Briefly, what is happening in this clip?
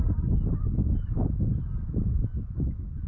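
Wind rumbling on the microphone, with a bird calling over it.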